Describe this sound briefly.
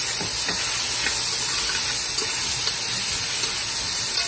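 Tomatoes, pimentos, hot pepper, onion, green seasoning and garlic sizzling steadily in hot vegetable oil in a large metal pot while being stirred, the spoon clicking and scraping against the pot a few times.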